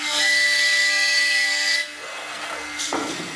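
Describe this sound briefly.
CNC vertical boring machine at work on wooden parts: a steady hum.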